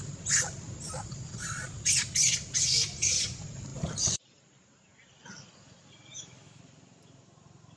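Long-tailed macaque screaming in distress while a larger male pins it down: a rapid series of short, high-pitched shrieks over a low rumble. The shrieks cut off suddenly about four seconds in, leaving quiet ambience with a couple of faint calls.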